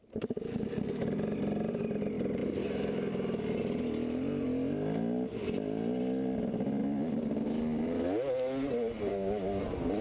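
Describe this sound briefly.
Dirt bike engine heard close up from the rider's helmet, revving up and falling back again and again as the bike is ridden along a rough trail.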